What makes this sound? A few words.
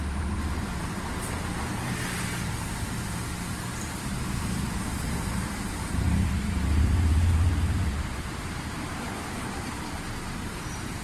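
coach engine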